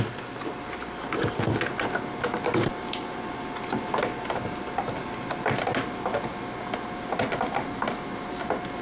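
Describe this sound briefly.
Irregular light clicks and knocks of hands handling the small metal case of a portable tape recorder, with a small screwdriver working the screws of its base panel, over a faint steady hum.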